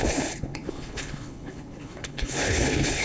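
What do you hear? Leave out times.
Instant ramen noodles slurped from chopsticks: two long, airy slurps.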